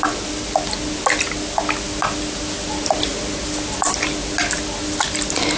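Short, wet mouth clicks and lip smacks very close to the microphone, about nine of them at irregular intervals, over a faint steady hum.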